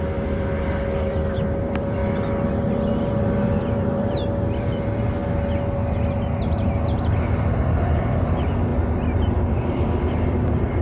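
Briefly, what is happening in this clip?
Jet airliner engines running, a steady rumble with a held whine that drifts slightly lower.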